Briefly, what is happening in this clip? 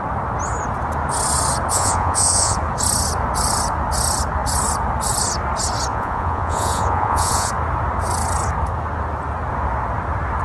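Fledgling songbird begging.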